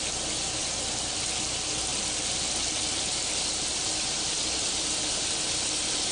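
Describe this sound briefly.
Bath bomb fizzing in a cup of water.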